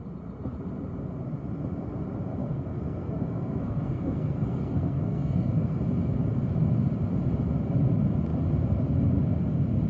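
Red electric multiple-unit passenger train running past on the tracks, a rumble of wheels and running gear that grows steadily louder as the train comes closer and passes nearby.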